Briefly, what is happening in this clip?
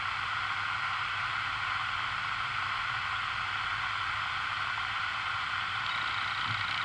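Steady, even hiss of underwater ambience recorded by a submerged camera.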